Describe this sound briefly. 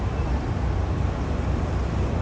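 Steady low outdoor rumble with no distinct sounds standing out.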